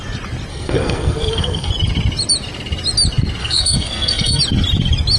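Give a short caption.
Small birds chirping outdoors: repeated short, sharp chirps over a steady high-pitched trilling note, with a low rumble underneath.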